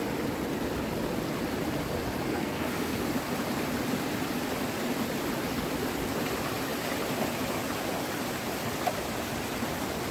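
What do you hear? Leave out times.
Hot spring stream rushing steadily over rocks.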